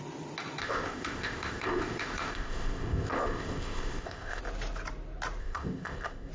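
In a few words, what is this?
hand filing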